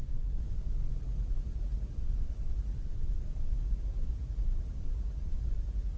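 A steady, loud low hum, with no other clear sound.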